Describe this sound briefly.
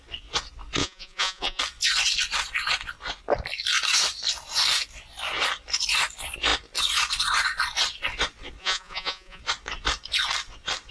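Hard ice being bitten and chewed, a dense run of sharp cracking and crunching. The bites come in irregular clusters, with a louder snap now and then.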